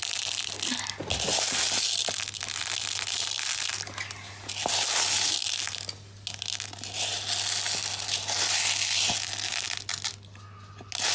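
Small plastic bean-bag pellets rattling and rustling as a hand scoops them and lets them pour through the fingers into a plastic bowl. The rattle comes in two long stretches with a short break about six seconds in, and drops away shortly before the end.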